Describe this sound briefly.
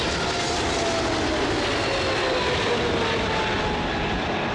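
Qatar Airways Cargo Boeing 777 freighter on final approach passing low overhead: the roar of its two GE90 turbofans, with a whine that falls in pitch as it goes over.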